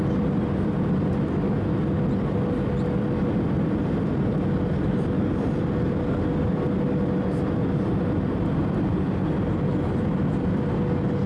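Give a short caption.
Steady cabin noise inside an Airbus A319 on its descent toward landing: the even roar of the engines and of air rushing past the fuselage and wing, with a steady mid-pitched hum running through it.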